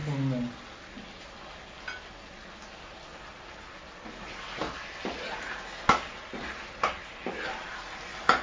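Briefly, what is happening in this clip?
Peas and vegetables frying in a metal kadhai on a gas stove, a steady sizzle with a ladle stirring and clinking against the pan.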